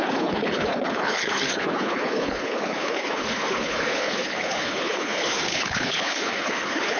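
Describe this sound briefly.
Steady rush of a shallow stream flowing over rocks.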